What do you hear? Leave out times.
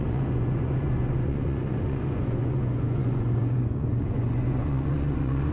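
Quad bike (ATV) engine running steadily under way, with wind rushing over the microphone.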